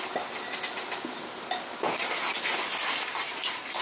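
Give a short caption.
Black plastic slotted spatula stirring and scraping in a nonstick pan as a besan-and-ghee mixture is worked into sugar syrup: irregular light clicks and scrapes against the pan.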